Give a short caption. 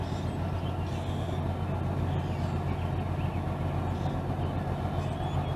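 Steady low drone of a Great Lakes freighter's engines as the ship gets underway out of the lock; there is no horn.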